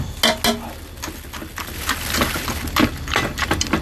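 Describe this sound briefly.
Kitchen clatter as dog food is heated on a gas stove.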